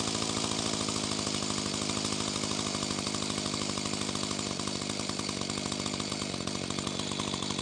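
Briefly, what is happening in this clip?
Echo CS-590 two-stroke chainsaw, fitted with a CS-620 carburettor and ignition coil, idling steadily.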